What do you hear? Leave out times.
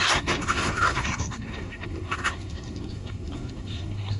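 Mostly near silence, broken by faint scattered clicks and rustles of hands handling a Chicco stroller's frame and plastic parts.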